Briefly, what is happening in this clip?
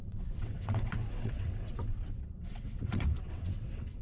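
Car cabin noise while driving slowly.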